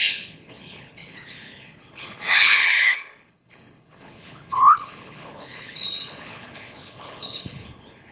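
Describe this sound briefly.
African grey parrots giving repeated short squawks and whistles.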